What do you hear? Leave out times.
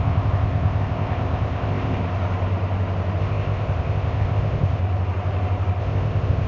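The twin Allison V-1710 V12 engines of a Lockheed P-38 Lightning running at low power while it taxis. The sound is a steady, loud low drone with a fast, even pulse.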